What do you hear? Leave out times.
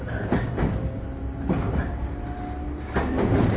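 Running noise inside a JR 115-series electric multiple unit's motor car: the DC traction motors' whine slowly rising in pitch as the train gains speed, over a low rumble, with sharp clacks as the wheels cross rail joints.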